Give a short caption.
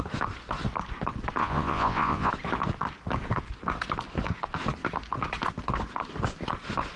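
Horses' hooves clip-clopping.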